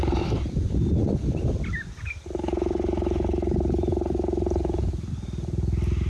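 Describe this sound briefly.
Cheetah purring while being stroked.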